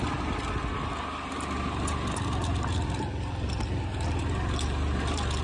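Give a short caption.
Motorcycle engine running steadily at low revs on a rough off-road forest trail, with scattered sharp clicks and knocks over the steady hum.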